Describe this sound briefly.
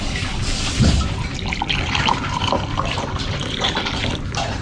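Coffee poured from a glass drip-coffee-maker carafe into a ceramic mug: a steady trickling splash of liquid, with a few light knocks of the carafe.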